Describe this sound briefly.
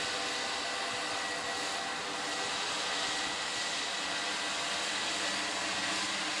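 Massey Ferguson 7618's six-cylinder diesel engine running steadily under load as the tractor pulls a five-furrow reversible plough, its pitch drifting slightly up and down.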